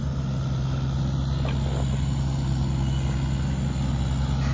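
An engine running steadily at a constant speed, a low even hum.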